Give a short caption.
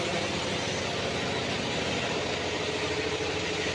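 Band sawmill running steadily with no log in the cut.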